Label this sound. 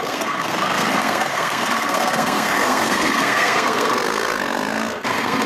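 motorcycle engine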